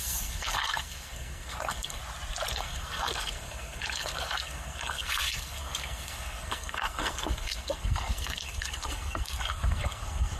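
Bare feet wading and stirring shallow muddy water, with irregular small splashes and sloshes. A heavier low splash comes near the end.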